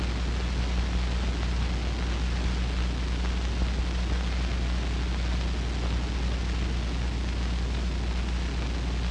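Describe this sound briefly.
Steady hiss and low hum of an early-1930s optical film soundtrack. No other sound stands out.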